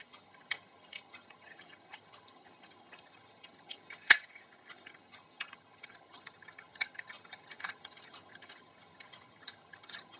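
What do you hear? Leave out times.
Small screwdriver turning out tiny screws from a plastic toy car's underside, with irregular light clicks and ticks of the bit and the plastic shell being handled.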